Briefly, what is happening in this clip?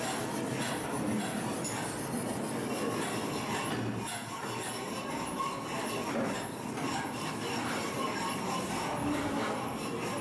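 Continuous loud mechanical noise with high metallic squealing.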